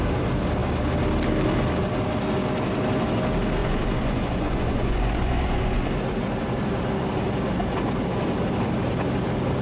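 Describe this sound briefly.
Semi truck's diesel engine running steadily under load on a mountain climb, heard from inside the cab as a low drone mixed with road noise.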